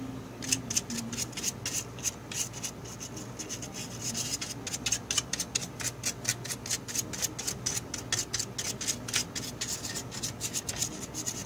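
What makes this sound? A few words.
Blu-ray player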